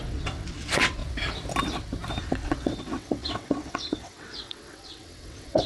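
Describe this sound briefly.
Wooden pestle pounding ingredients in a clay mortar.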